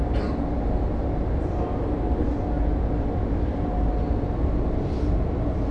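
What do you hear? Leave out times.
Interior of a London Overground Class 710 electric train running at speed: a steady low rumble of wheels on the track under a faint steady motor hum.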